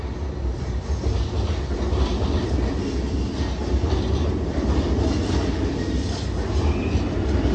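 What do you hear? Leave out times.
JR East E531-series electric multiple unit passing close by: a steady rumble and rattle of steel wheels on the rails, with faint wheel squeal now and then as the long train goes by.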